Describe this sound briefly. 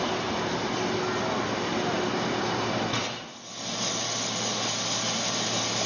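Steam locomotives at a station.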